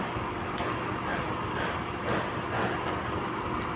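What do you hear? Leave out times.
Steady background rumble with a low hum and a couple of faint clicks.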